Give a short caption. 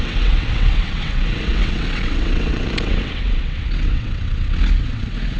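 Dirt bike engine running under way, its revs rising and falling in several runs at gear changes, with a heavy, constant low wind rumble on the helmet-mounted camera.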